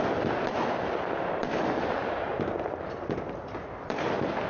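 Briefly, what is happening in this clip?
ZENA Kracherblitz fireworks cake (batterie) firing shot after shot: launch thumps and sharp bangs over a dense, continuous crackle of bursting crackling stars.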